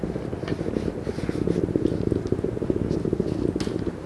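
Handheld garment steamer running: a rapid, low, purring buzz from its pump as it pushes out steam, with a short click near the end just before the buzz stops.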